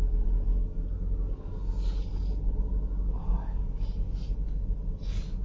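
Steady low rumble of a vehicle driving slowly, heard from inside the cabin, with a few brief faint hisses.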